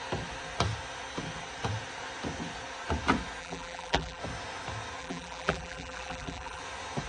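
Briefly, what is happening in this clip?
A hard plastic squeegee card working tint film onto car door glass.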